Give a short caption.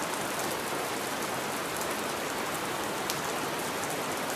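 Steady rain falling on a window pane: an even hiss with scattered light ticks of single drops.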